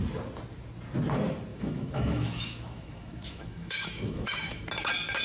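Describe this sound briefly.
A ceramic plate knocked and clinked against the rim of a mixing bowl as chopped vegetables are tipped and shaken off it.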